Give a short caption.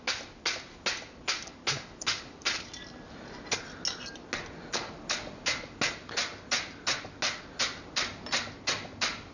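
Steel wire brush scrubbing a hot forged steel leaf held against the anvil.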